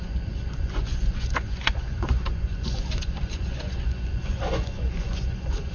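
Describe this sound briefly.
Paper pages of a CD booklet being flipped and handled.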